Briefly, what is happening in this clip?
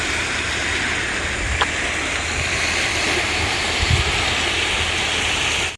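Wind buffeting a phone microphone.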